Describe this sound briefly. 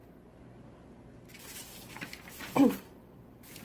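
Yarn being handled and pulled loose, with soft rustling and light clicks from the crochet hook and a plastic stitch marker.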